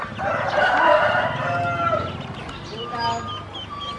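Ducklings peeping in short, high, repeated chirps. About half a second in, a louder call from a larger fowl lasts roughly a second and a half.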